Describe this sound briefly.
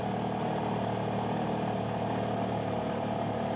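Alfa Romeo Stelvio engine idling steadily, heard at the exhaust.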